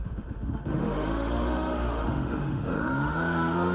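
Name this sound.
dirt bike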